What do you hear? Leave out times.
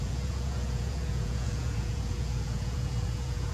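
Steady low background rumble and hiss with a faint steady hum running through it, no animal calls standing out.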